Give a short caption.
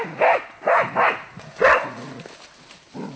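Young springer spaniel barking steadily at a wild boar, holding it at bay in dense cover.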